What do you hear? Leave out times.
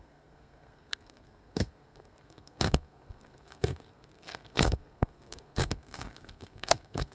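Slime being squeezed and worked by hand, letting off sharp pops and clicks as air pockets burst.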